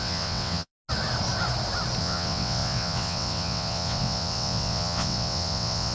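Soft hoofbeats of a horse cantering on grass under a steady high-pitched drone, with birds calling. The sound drops out briefly about a second in.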